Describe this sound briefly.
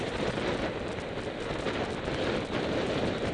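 Wind rushing over the microphone of a camera carried on a moving road bike, a steady rushing noise with a couple of louder gusts.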